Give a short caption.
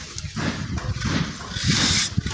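Steel trowel scraping and tapping on fresh cement mortar while the edge of a concrete cap is being shaped, an irregular run of short scrapes and knocks.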